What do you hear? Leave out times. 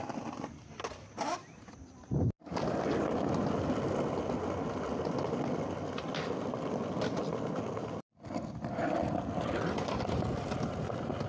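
Skateboard wheels rolling on rough concrete, with repeated sharp clacks of the board and trucks hitting the ground.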